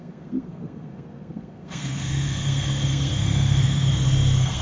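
Cordless drill starting about one and a half seconds in and drilling a hole through thin sheet metal, a steady motor whine held until the end. Before it, a few light handling knocks as the drill is picked up and positioned.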